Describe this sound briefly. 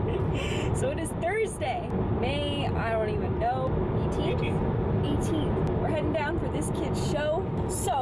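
Steady road and engine noise inside a moving car's cabin, a low rumble that runs on without change.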